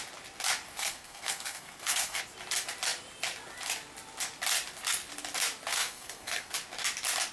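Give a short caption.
Plastic layers of a 3x3 Rubik's cube clicking and clacking as they are turned very fast, in rapid bursts of turns broken by brief pauses.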